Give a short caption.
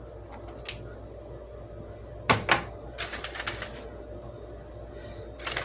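Irregular light clicks and taps of hardened chocolate-covered pretzels being peeled off a silicone baking mat on a metal sheet pan and set down on parchment paper, with brief clusters of handling noise scattered through, over a faint steady hum.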